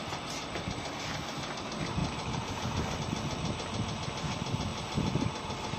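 Oil filling machine running steadily with a low mechanical rumble.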